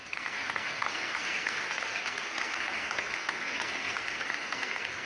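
Applause: many hands clapping steadily, a dense patter of claps that starts abruptly and holds at an even level.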